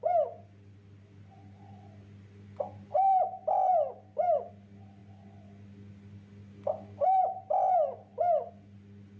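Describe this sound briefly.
Spotted dove (tekukur) cooing.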